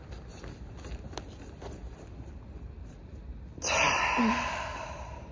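A person lets out a long, loud exhale about three and a half seconds in, a sigh-like release after a held full breath in Wim Hof breathing, fading over a second or so and ending in a short voiced sound. Before it, only a faint low rumble.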